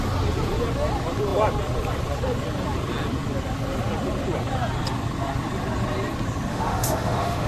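Indistinct voices of people talking over the low, steady rumble of road traffic.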